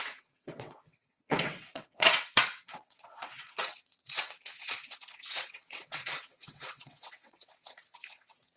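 Hands opening a metal card tin and tearing open and crinkling the plastic wrapper of the pack inside: an irregular run of crinkles, rustles and small clicks, loudest about one to two seconds in.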